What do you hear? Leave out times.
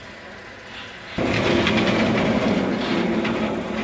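Roller coaster train running along its steel track.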